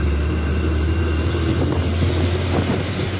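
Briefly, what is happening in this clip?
A vehicle's engine and road noise while driving, with a steady, slightly wavering high whine over the first two-thirds.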